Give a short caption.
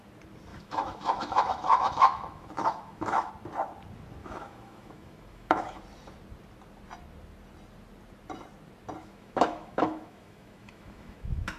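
Large metal spoon scraping and knocking against a metal kadai while stirring a dry, crumbly mix of roasted sesame, wheat flour, sugar and nuts. Irregular strokes.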